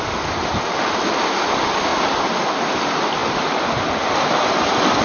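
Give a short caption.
Small sea waves washing over rocks along the shore, a steady hiss of surf.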